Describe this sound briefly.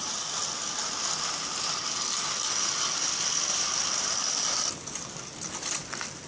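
Small electric model train locomotive running along its track.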